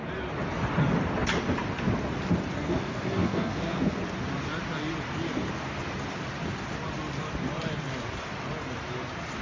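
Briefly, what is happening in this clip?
Heavy rain and wind pouring steadily through a storm-torn hangar roof.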